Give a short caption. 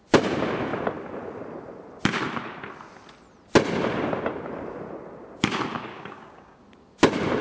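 A 500g consumer fireworks cake firing shot after shot.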